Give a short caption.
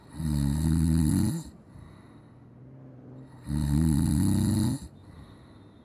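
A man snoring.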